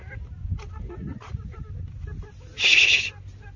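A chicken squawks once, briefly and harshly, about three seconds in, over faint yard noise.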